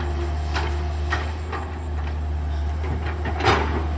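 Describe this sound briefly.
CAT 320D hydraulic excavator's diesel engine running steadily as the arm and bucket work an earth bank, with a whine that comes and goes. Sharp clanks and knocks from the bucket and linkage are scattered through it.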